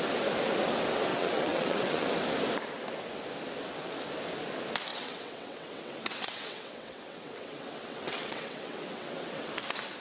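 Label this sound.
drill rifle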